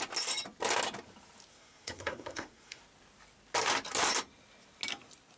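Metal clanks, clicks and rattles of lathe tooling being handled, in several separate bursts. Near the end a chuck key works the lathe chuck to release the aluminium die holder.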